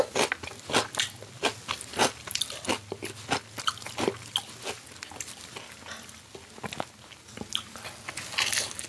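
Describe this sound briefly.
A person biting into and chewing crisp fried street food close to the microphone: runs of crunches with short quieter gaps between mouthfuls.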